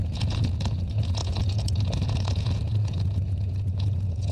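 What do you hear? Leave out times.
Mountain bike rolling fast downhill on a loose gravel track: a steady low rumble of wind and vibration on the mounted camera's microphone, with a light crackle of tyres on stones and scattered small clicks and rattles.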